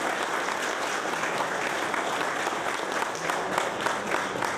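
Audience applauding: dense, steady clapping from a crowd of people.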